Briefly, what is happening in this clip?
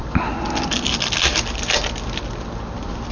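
2023-24 Panini Select basketball hobby packs having their foil wrappers torn open and crinkled.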